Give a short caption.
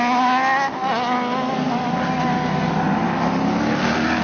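Autocross buggy engines revving hard, their pitch repeatedly climbing and falling as the cars race and slide on dirt.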